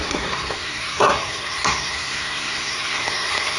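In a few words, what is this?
frying food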